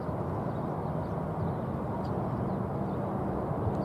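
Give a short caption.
Steady low outdoor background rumble, with a few faint, brief bird chirps.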